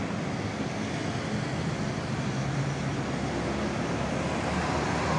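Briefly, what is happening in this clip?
Road traffic at a busy junction.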